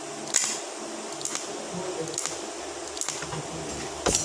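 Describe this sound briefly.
TIG welding arc on 304 stainless steel sheet with a filler rod fed in.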